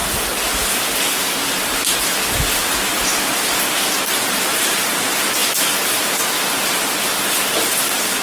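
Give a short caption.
Steady rain: an even hiss with scattered sharp taps of drops and a few soft low thumps.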